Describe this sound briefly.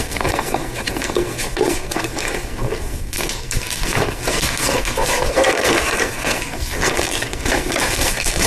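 Rustling and crinkling of cardboard sheets and plastic wrap being handled, with scattered taps and knocks of pieces going into a cardboard game box.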